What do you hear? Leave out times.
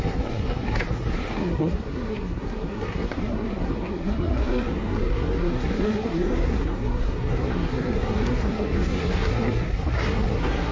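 Mountain bike riding a dirt forest trail: wind buffeting the camera microphone over a steady rumble of tyres on the ground, with scattered knocks and rattles from the bike.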